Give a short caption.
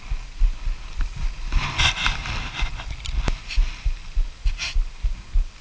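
Rapid, irregular low thumping on the camera's microphone, with a few sharp clicks and rustles from handling.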